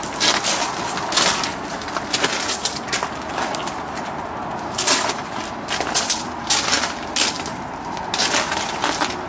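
Irregular crunches and sharp clicks, about one or two a second, of footsteps on loose wood chips.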